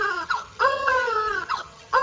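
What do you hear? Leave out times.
Newborn baby crying.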